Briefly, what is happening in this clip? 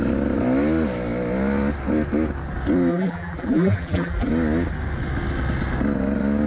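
Dirt bike engine under way on an enduro trail, revving up and down over and over as the throttle is worked.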